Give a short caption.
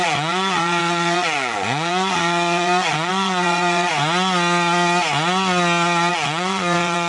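Two-stroke chainsaw at full throttle ripping a suren log lengthwise along the grain, its engine note dipping and recovering in a quick, regular rhythm under load.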